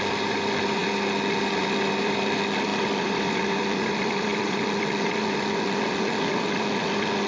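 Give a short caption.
Wood lathe motor running at a steady speed with a constant whine, as a turning tool cuts the spinning crayon-wax bowl.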